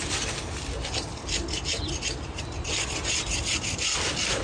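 Crumpled packing paper crinkling and rustling as it is handled and unwrapped by hand, a continuous irregular crackle.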